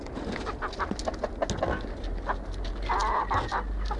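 A flock of chickens, hens and roosters, clucking close up, with a louder burst of calls about three seconds in.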